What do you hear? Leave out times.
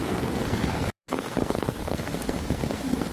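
Steady heavy rain mixed with the rush of a flooded river.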